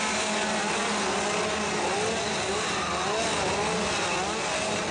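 Several chainsaws revving at once, their engine pitches rising and falling over and across each other.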